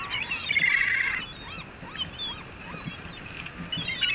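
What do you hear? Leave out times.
A flock of gulls calling as they crowd in on scattered food.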